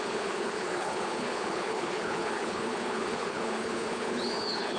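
Honeybees buzzing in a steady, even hum from an opened hive. A bird gives one short whistled call that rises and falls, near the end.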